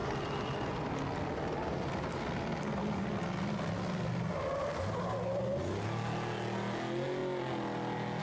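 Off-road race truck's engine running loud as it races by on the dirt course, with heavy rough noise from the truck. A steady pitched engine note comes through from about halfway in.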